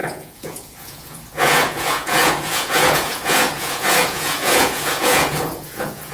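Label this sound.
fork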